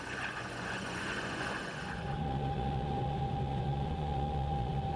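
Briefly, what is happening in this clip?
Steady engine and rotor drone of an aircraft heard from inside the cabin, its character shifting abruptly several times.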